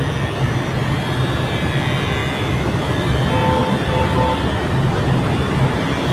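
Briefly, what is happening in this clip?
Cordless electric hair clippers running with a steady buzz while they cut short hair.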